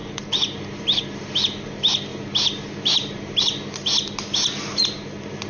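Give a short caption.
Khaki Campbell duckling peeping from inside its partly opened egg.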